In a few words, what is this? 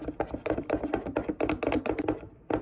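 taps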